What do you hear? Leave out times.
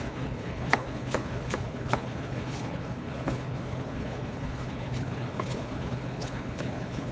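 Chef's knife dicing green beans on a plastic cutting board: quick, irregular knife taps against the board. A steady low hum runs underneath.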